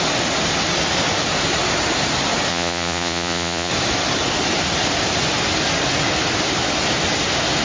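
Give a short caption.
Waterfall pouring down steep rock slabs into a plunge pool.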